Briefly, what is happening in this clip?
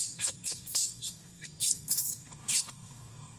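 Newborn long-tailed macaque squeaking.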